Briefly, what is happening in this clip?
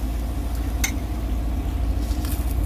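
Fork turning over and prodding a pork roast in a slow cooker's stoneware crock, giving a few light clicks and scrapes against the pot, over the steady low rumble of the truck's engine in the cab.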